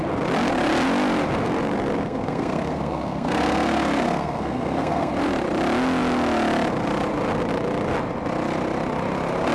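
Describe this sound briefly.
Motocross bike engine revving hard, its pitch climbing and falling again and again.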